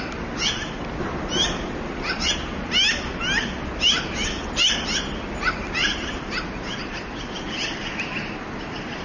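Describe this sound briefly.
Black-billed magpie calling.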